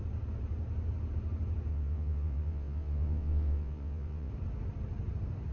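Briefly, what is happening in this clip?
Steady low rumble of a coach bus's engine and tyres at motorway speed, heard from inside the cabin.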